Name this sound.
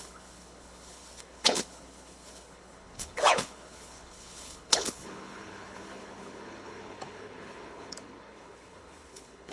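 bullwhip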